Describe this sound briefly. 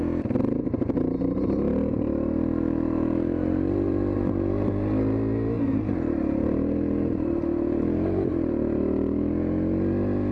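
Dirt bike engine running under load as the bike is ridden across a bumpy pasture, its pitch climbing and falling with the throttle, with a few sharp drops and re-climbs.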